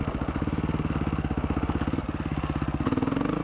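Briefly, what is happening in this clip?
Dirt bike engine heard close up from the rider's helmet, revving up and easing off again and again as the throttle is worked along a dirt trail, its pitch climbing and dropping repeatedly. A steady rush of wind and riding noise runs underneath.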